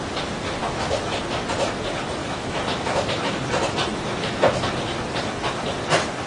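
A Bengal cat licking her sister's fur as she grooms her: faint, irregular licking clicks, a few a second, with two louder ones in the second half.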